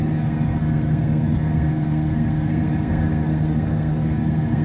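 Airbus A321 jet engines heard from inside the cabin during the climb after takeoff: a steady drone with a strong low hum and several steady higher tones.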